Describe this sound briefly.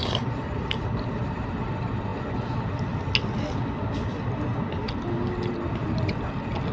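A person chewing a mouthful of food, with a few light clicks of a plastic fork against a plastic food container.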